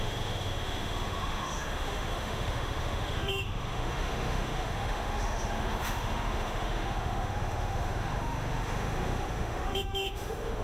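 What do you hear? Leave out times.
Motorcycle engine and road and wind noise heard from on the moving bike in highway traffic, steady throughout, with brief vehicle horn toots.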